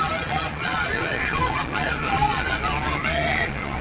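A voice talking quietly over the steady low drone of a Scania truck cab at highway speed, with rain on the windscreen.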